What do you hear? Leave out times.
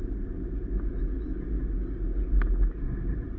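Steady low rumble of a vehicle driving slowly, picked up by a camera mounted on the vehicle, with scattered sharp clicks and knocks throughout.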